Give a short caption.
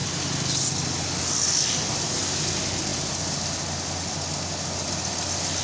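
Rice combine harvester's engine and threshing machinery running steadily as it cuts standing ripe paddy, with a few brief clicks.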